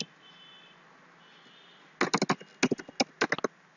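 Computer keyboard keystrokes: a single key press near the start, then a quick run of about ten clicks from about two seconds in.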